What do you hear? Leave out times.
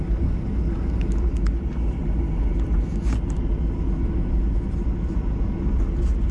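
Jet airliner cabin noise while taxiing: a steady low rumble from the engines at taxi power and the wheels rolling over the apron, heard from inside the cabin, with a faint steady whine above it.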